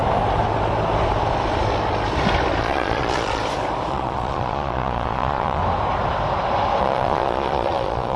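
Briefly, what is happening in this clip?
Highway traffic of semi-trucks and cars passing at speed.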